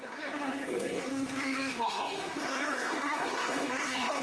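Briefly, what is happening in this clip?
A group of young children playing, many high voices overlapping as they call out and chatter excitedly.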